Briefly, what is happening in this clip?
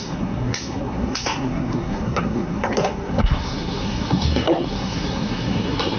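Scattered metallic clanks and clicks of an aluminium pressure cooker being lidded and set down on a gas stove's burner grate: about ten separate knocks.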